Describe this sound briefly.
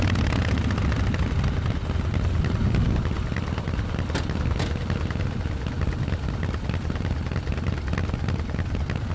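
Harley-Davidson Forty-Eight's air-cooled 1200 cc V-twin running through a Vance & Hines exhaust at a steady cruising speed, a steady low rumble.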